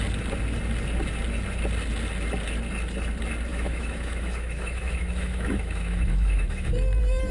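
Inside a Mini Cooper driving on a wet road in the rain: a steady low rumble of engine and tyres on wet pavement, with the windshield wipers sweeping. Near the end a steady tone comes in and there is a sharp click.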